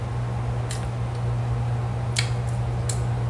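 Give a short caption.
A few light clicks and taps from hands handling food at a table.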